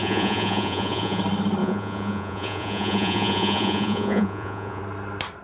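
Wood lathe running with a steady motor hum while a hook tool cuts the inside of a spinning wooden blank, making two long scraping, shaving passes. A sharp click comes about five seconds in, and the sound then dies away.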